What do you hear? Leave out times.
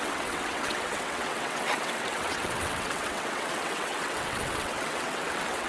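Fast stream water tumbling over rocks, a steady even rush of running water.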